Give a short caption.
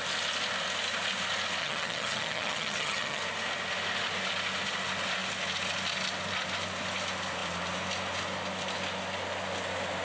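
Claas Lexion 750 combine running in the field, harvesting and unloading corn on the go: a loud, steady mix of diesel engine and threshing machinery.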